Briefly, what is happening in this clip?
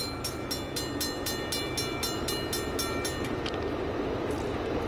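Air horn of a Union Pacific GE C45ACCTE diesel locomotive sounding repeated long blasts.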